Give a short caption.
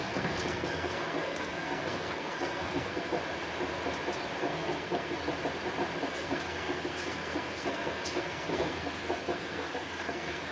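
Passenger train running at speed, heard from inside the coach: a steady rumble with the wheels ticking over the track.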